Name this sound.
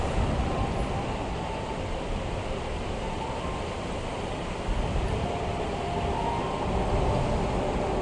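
rumble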